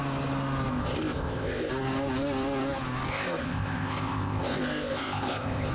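Tuned Balkan 50 moped's single-cylinder two-stroke engine revving hard under racing load, its pitch rising and falling repeatedly with the throttle and gear changes.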